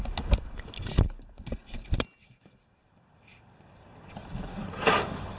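Handling knocks and thumps in the first two seconds, then a brief hush, then a scraping, rubbing noise with a fast ticking from about five seconds in.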